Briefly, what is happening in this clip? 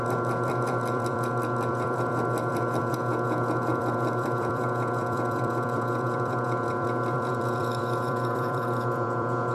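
Milling machine running steadily while its disc cutter cuts teeth into an aluminum worm-gear blank held in a dividing head, with a rapid, even ticking over a steady hum.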